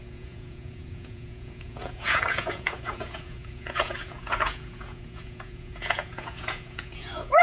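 Paper pages of a picture book rustling as they are turned, in several short, soft rustles. A child's voice starts just before the end.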